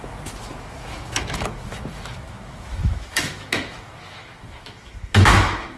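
A few scattered clicks and knocks over faint hiss, then a loud, heavy thump about five seconds in that dies away within about half a second.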